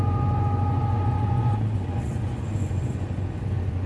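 Ford Model A's four-cylinder engine running steadily as the car cruises, a constant low hum with road noise. A fainter steady high whine sounds alongside it and stops about two seconds in.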